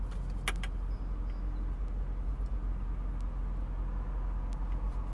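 Car engine idling, heard from inside the cabin as a steady low hum, with a few light clicks and taps; the sharpest comes about half a second in.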